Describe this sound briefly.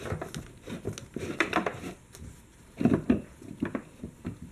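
The plastic retaining ring of a 2006 Ford F-250's in-tank fuel sending unit being unscrewed by gloved hands.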